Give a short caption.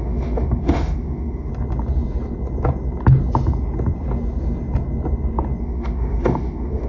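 A screwdriver tightening a visor-clip screw on a football helmet's facemask: irregular small clicks and scrapes.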